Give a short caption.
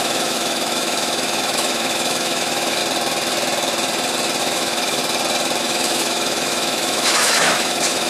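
Cine film projector running steadily, a continuous mechanical whirring clatter of its motor and film-advance mechanism.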